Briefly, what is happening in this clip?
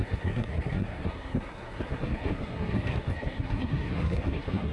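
Steady wind rush buffeting the microphone of a moving e-bike, mixed with road and traffic noise.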